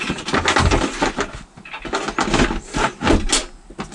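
Portable butane gas stove being set down into its hard plastic carry case: a series of light clicks and knocks of the stove against the plastic, with two sharper knocks a little after three seconds in.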